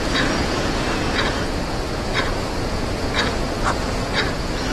Sound effects > Other mechanisms, engines, machines
ticking of the clock
clock, ticking, time